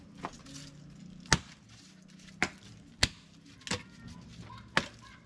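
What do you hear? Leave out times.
Dry firewood sticks being broken up for kindling: about ten sharp, irregular cracks and snaps.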